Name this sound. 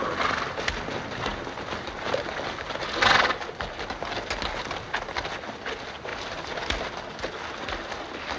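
horse hooves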